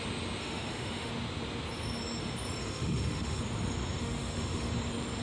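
Tokaido Shinkansen train rolling slowly past the platform as it brakes to a stop: a steady rumble with a low hum.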